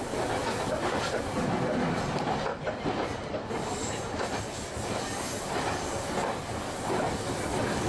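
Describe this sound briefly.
Meitetsu electric train running on the line, heard from inside the leading car: a continuous running rumble with repeated clicks of the wheels passing over rail joints.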